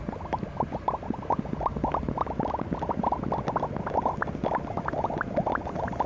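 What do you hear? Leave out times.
Dense white foam crackling and fizzing, with many small irregular pops, as its bubbles burst while it slumps and spreads.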